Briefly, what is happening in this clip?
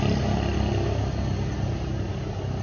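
A motor vehicle's engine passing by.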